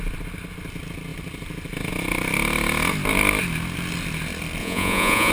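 Dirt bike engine running under the rider on a trail, held low for a couple of seconds, then revving up. There is a quick rev about two and a half seconds in and the engine picks up again near the end.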